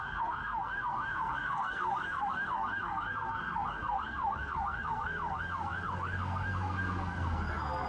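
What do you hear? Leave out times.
Police siren on an unmarked Land Rover Discovery: one slow wail rising and falling.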